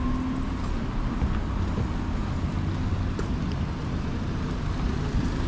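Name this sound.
traffic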